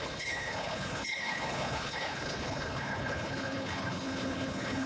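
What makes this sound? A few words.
train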